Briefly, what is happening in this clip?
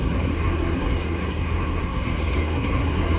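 Sport quad ATV engines running on the move, their pitch rising and falling again and again as the throttles are worked, over a steady low rumble.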